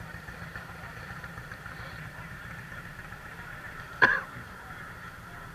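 Motorcycle engine running at low speed, a steady low rumble, with one sharp click a little under four seconds in.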